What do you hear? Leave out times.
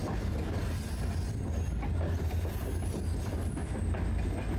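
Passenger train heard from aboard a moving carriage.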